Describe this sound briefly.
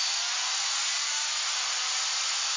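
Small gas-powered engine of a CEN RC truck running at high revs, heard close up from on board the truck. Its buzz rises and falls again and again as the throttle is worked.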